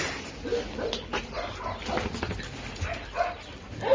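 A dog making several short, soft vocal sounds, amid rustling and small clicks from handling close by.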